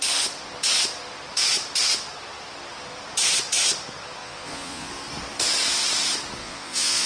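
Small automotive paint spray gun spraying blue base coat in short trigger pulls, laying super light coats into narrow vents. It makes six quick bursts of air hiss over about four seconds, then two longer passes of nearly a second each.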